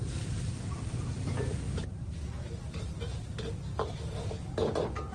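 Egg poured into hot oil in a wok sizzling loudly for about two seconds, then a softer sizzle as a steel ladle stirs and scrapes it, with a few sharp metal knocks of the ladle on the wok near the end.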